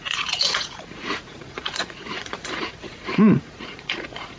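Two people biting into and chewing Pringles potato crisps: a sharp crunch about half a second in, then quieter scattered crunching as they chew.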